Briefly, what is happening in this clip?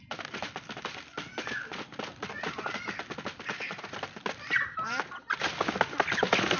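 Chickens pecking rice off the bottom of a cardboard box, beaks tapping rapidly on the cardboard, with several short wavering clucks and calls among them.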